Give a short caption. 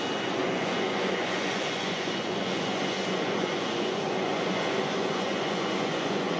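Airbus A330-200 jet engines running at idle.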